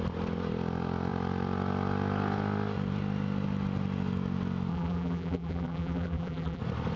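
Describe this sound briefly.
Yamaha sport bike's engine pulling through the gears.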